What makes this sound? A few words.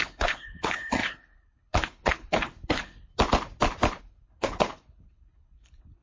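pistol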